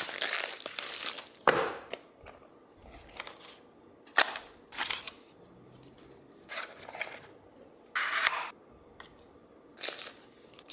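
Smartphone retail packaging being unboxed and handled: about a dozen short rustles, crinkles and scrapes of cardboard, paper and plastic, with a few sharp taps.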